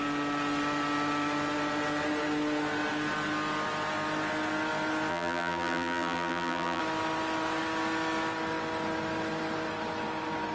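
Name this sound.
race car engine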